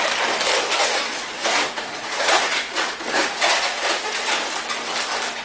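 Latex modelling balloons being twisted and squeezed by hand: a dense, continuous rubbing of the rubber made of many short strokes, starting abruptly.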